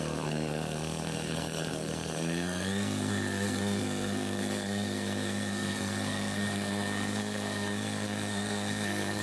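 Small engine of a CY80 mini power tiller running under load as its rotary tines churn hard red clay. About two and a half seconds in, the engine speeds up to a higher steady pitch and holds there.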